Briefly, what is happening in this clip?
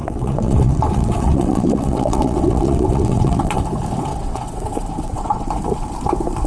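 Underwater ambience: a dense, continuous crackle of small clicks over a low rumble of moving water, which the diver takes for small rocks rolling across the sea floor in the current and tide.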